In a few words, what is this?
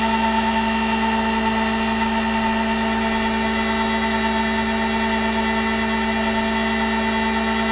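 CNC spindle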